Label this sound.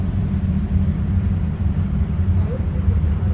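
machinery hum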